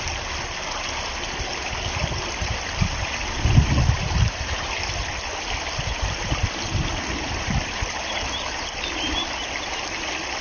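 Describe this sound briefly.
Running water, a river and a shallow trickle over stones, making a steady faint rushing.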